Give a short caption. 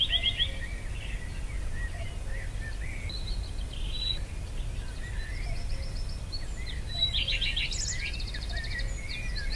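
Songbirds singing.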